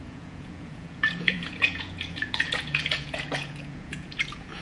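Oil-and-vinegar sub sauce sloshing in a tall glass bottle as it is shaken by hand, a quick irregular run of small splashes and clicks. It starts about a second in and lasts about three seconds.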